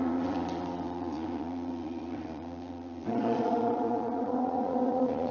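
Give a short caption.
Concert band and pipe organ playing sustained chords that slowly fade.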